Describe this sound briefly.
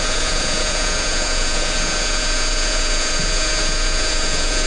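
Cordless drill with a paddle mixer stirring a bucket of paint.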